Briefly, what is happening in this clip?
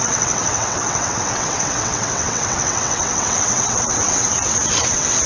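Insects trilling steadily at a high pitch.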